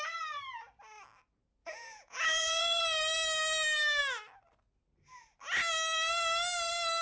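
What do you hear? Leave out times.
An eight-month-old baby crying hard.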